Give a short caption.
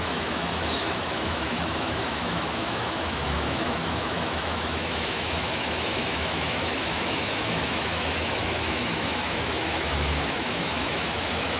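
Muddy floodwater rushing past in a fast, steady torrent under torrential rain.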